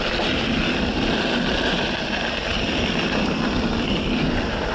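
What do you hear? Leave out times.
Wind buffeting the microphone of a mountain bike rider going down a dirt trail, over a rumble of tyres and small rattles and clicks from the bike.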